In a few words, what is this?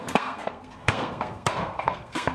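gunshot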